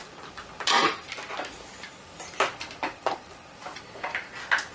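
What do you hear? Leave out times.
Scattered light clicks and knocks of a plastic handheld oscilloscope-multimeter being handled and stood upright on a workbench.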